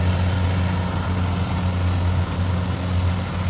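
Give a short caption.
Tracked rice combine harvester's diesel engine running steadily as it harvests, a continuous low hum with the rattle of the machine above it.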